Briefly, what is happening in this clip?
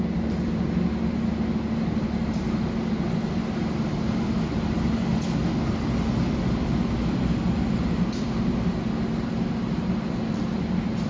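Diesel locomotive engine running steadily at close range.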